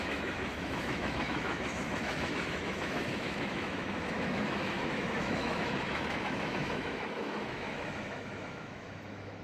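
Freight train cars rolling past, a dense steady rumble and clatter of steel wheels on the rails, growing fainter over the last two seconds.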